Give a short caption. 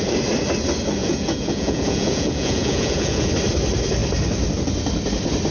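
Freight cars of a passing CSX freight train rolling by close, with a steady loud rumble and scattered clicks of the wheels over the rails.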